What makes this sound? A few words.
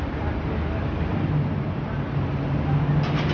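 gas pump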